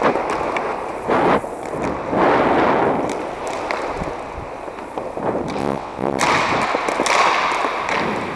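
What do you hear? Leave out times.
Inline hockey play on a plastic sport-court floor: skate wheels rolling, with many sharp clacks and thuds of sticks and puck scattered irregularly throughout.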